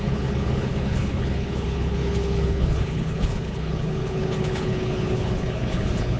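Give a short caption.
A MAN diesel engine in an Alexander Dennis Enviro 300 single-deck bus revving high on a downhill run, heard from inside the passenger saloon. The engine note holds steady.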